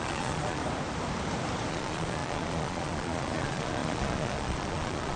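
Steady outdoor hiss with wind rumbling on the microphone.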